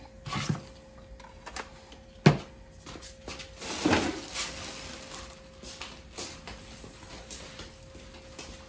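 Handling noise as a camera is picked up and carried: scattered knocks and rubbing, one sharp knock about two seconds in and a brief rustle around three and a half seconds in, over a faint steady hum.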